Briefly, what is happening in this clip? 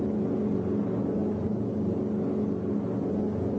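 The B-17 Flying Fortress's four Wright R-1820 Cyclone radial engines droning steadily in flight, heard from inside the aircraft.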